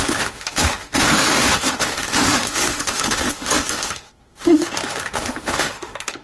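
Crumpled newspaper packing crinkling and rustling as it is pulled out of a cardboard box by hand. Louder for the first four seconds, then softer after a brief pause.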